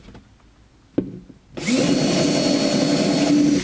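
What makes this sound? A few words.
cordless drill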